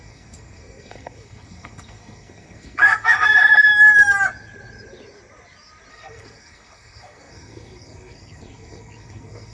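A single loud, drawn-out bird call lasting about a second and a half, starting about three seconds in and dipping slightly in pitch at its end. Faint high chirping of small birds continues underneath.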